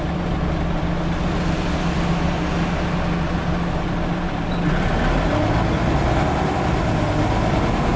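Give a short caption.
Scania CN94UB Omnidekka double-decker bus's engine and drivetrain running as the bus travels, heard from the upper deck, a steady drone.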